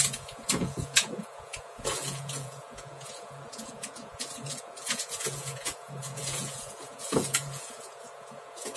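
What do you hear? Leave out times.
Irregular clicks, knocks and rustling of someone rummaging off-camera for a cable connector, over a steady low hum.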